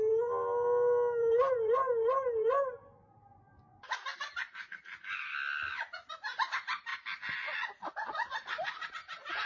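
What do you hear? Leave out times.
A husky howling.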